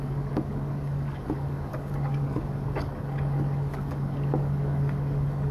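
Primer bulb on a Husqvarna 130BT backpack blower's fuel system being pumped by hand, a series of soft clicks about once a second as it draws fuel up from the tank. A steady low hum runs underneath.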